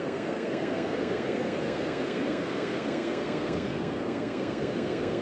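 Ocean surf breaking and washing up a sandy beach close by: a steady, unbroken rush of water and foam.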